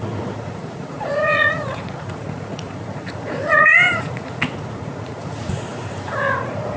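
Cat meowing three times: short calls that rise and fall in pitch, about two and a half seconds apart, the middle one loudest.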